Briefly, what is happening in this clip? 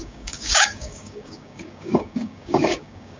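A cooking pot and its lid being handled: a handful of separate knocks and clanks.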